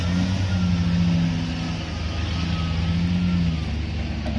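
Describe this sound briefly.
Heavy diesel engines of a loaded ten-wheel dump truck pulling away and a Volvo crawler excavator working: a steady low drone whose pitch rises and falls in repeated surges, with a faint wavering whine above it.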